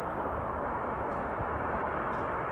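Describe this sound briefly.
Steady noise of distant city traffic, an even wash with no single vehicle standing out, with a couple of faint clicks.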